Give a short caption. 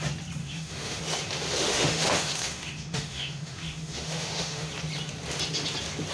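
Plastic bag rustling and crinkling in irregular bursts as gloved hands pull pieces of raw lung out of it, over a steady low hum.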